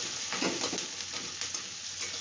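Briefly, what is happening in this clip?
Sliced onions sizzling in hot oil in an iron kadai, with a metal ladle scraping and clinking against the pan as they are stirred.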